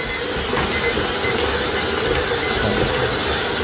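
Electric stand mixer running at second speed, its dough hook kneading stiff bread dough in a stainless steel bowl: a steady motor hum and whine, with a few faint knocks.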